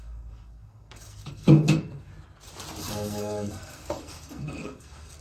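Plastic wrapping crinkling as a cable is unwrapped, with a sharp knock about one and a half seconds in and a brief steady tone partway through the rustling.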